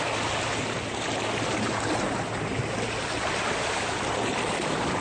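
Sea water washing against the shore, a steady hiss with a faint steady low hum underneath.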